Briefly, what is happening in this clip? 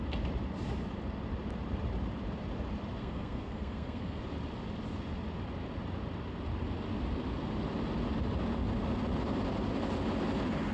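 Tractor-drawn aerial fire truck's diesel engine rumbling louder as it pulls out.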